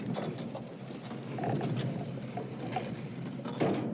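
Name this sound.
door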